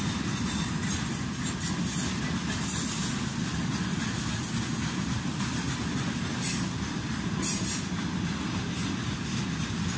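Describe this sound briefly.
Freight train wagons (tank cars and covered boxcars) rolling past on the track: a steady low rumble with occasional sharper knocks.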